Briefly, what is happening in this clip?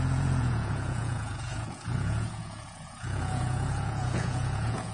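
New Holland TT4.55 tractor's diesel engine running under load as it pushes a log, its pitch rising and falling with the throttle. The sound drops away for a moment a few times.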